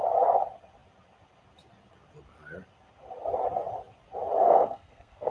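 Electrical activity of forearm muscles, picked up by skin electrodes, amplified and played as sound: a burst of noise with each clench of the fist. There is one burst at the start, two longer ones in the second half, and shorter ones near the end.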